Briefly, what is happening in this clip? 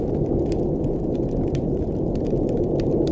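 Wood fire crackling in a fireplace.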